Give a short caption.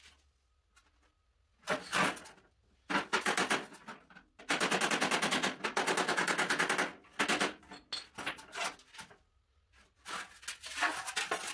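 Rapid hand-hammer blows on the steel sheet of a rusty car fender, body hammer against a dolly, straightening out dents.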